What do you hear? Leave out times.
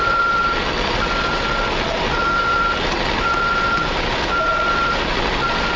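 Semi-truck diesel engine idling steadily.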